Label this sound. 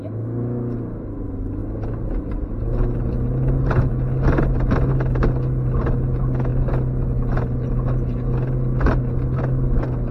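car engine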